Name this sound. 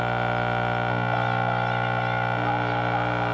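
television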